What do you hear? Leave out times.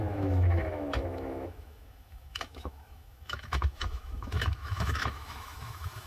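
Motors of a Grace Company Qnique 15 longarm's automation frame whining as they drive the machine across the quilt.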